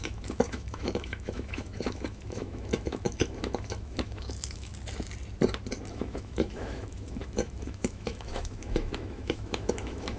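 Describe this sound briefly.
A person biting and chewing khaman dhokla, with many short, irregular mouth clicks throughout.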